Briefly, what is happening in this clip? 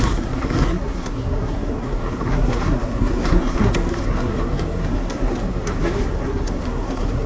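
Four-wheel drive's engine and tyres on a rough dirt track, heard from inside the cabin: a steady low drone with scattered knocks and rattles as the vehicle bumps along.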